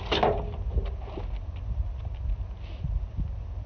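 Wind rumbling on the microphone, with one louder knock about half a second in and then scattered light knocks and scrapes as a shovel is handled in loose garden soil.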